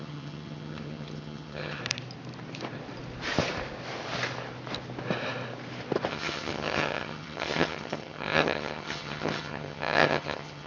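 A climber's heavy breathing at altitude, hard breaths in and out roughly once a second, coming quicker and stronger from about three and a half seconds in. A faint steady low hum runs underneath.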